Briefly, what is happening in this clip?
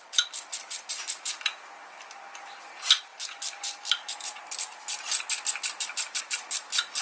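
Ratchet wrench clicking in short, quick runs, with metal tools clinking, while bolts at the front of the V6 engine are worked on to get at the timing belt.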